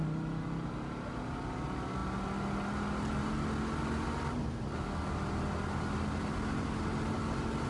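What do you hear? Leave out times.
Dodge Viper's V10 engine pulling hard around a track, heard from inside the car.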